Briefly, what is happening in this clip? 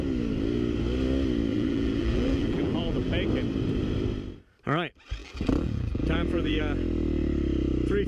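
KTM 350 XC-F dirt bike's single-cylinder four-stroke engine running under load on a trail ride, its pitch rising and falling again and again with the throttle.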